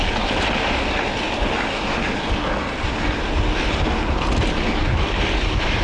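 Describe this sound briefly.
Mountain bike rolling down a dirt and gravel trail: the knobby tyres hissing and crunching over the ground, scattered rattles and knocks from the bike over bumps, and wind buffeting the microphone, growing louder as the bike gathers speed.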